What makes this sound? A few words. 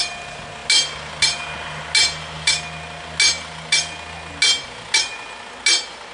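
crossing bell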